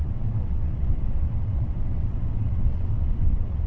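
Steady low rumble of a Boeing 777-300ER in flight, heard inside the passenger cabin.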